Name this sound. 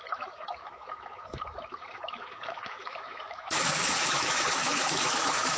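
stream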